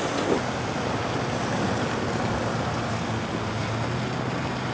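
Steady wind noise rushing over the microphone, with a faint low hum underneath that grows a little stronger near the end.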